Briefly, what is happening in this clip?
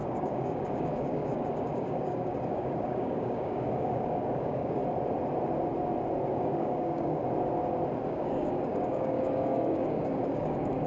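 Steady road and engine noise inside a car cruising at expressway speed, picked up by a dashcam's built-in microphone.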